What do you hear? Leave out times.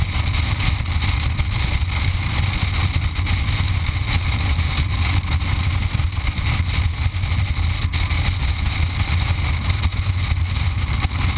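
Motorcycle cruising at a steady speed: an even engine drone mixed with wind rushing over the microphone, with no changes in pitch or loudness.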